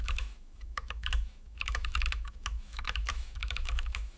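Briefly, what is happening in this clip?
Typing on a computer keyboard, in quick runs of keystrokes broken by short pauses.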